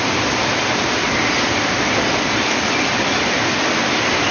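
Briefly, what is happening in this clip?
Heavy rain falling steadily on tree foliage and the ground: an even, unbroken hiss.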